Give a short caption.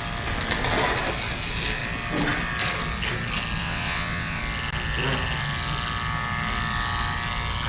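Electric dog-grooming clippers running with a steady hum as they shave a schnauzer puppy's matted coat.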